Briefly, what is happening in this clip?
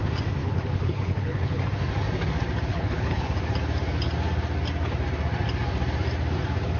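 Polaris RZR Trail S 1000 side-by-side's twin-cylinder engine running steadily, heard from the cab as it crawls over a rocky trail, with scattered clicks and knocks.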